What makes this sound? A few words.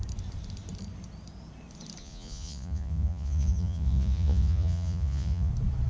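wind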